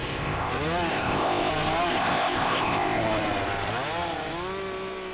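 Stihl two-stroke chainsaw revving up and down as it cuts into wood, its pitch rising and falling several times, then fading away near the end.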